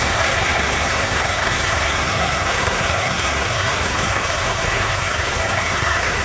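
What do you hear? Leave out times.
Tractor engine running steadily under load while pulling a mounted plough through the soil.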